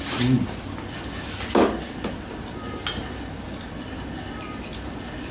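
Spoon clinking against bowls and a plastic food container while eating: a few sharp clinks, a sharp one at the start and the loudest about one and a half seconds in, with fainter clicks after.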